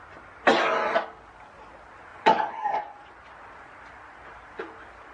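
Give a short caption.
A man retching and gagging as he makes himself vomit.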